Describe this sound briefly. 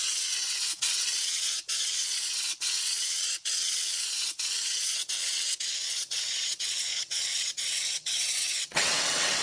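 Air-powered spray gun spraying bedliner coating from a screw-on can: a loud steady hiss broken by many brief pauses.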